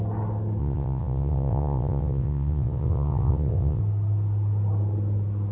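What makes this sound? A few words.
engine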